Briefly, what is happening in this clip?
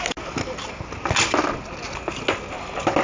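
Stunt scooter riding a concrete ramp.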